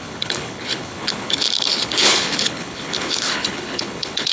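Pages of a spiral-bound booklet being handled and turned: soft paper rustling with scattered light clicks and taps, which come thicker near the end.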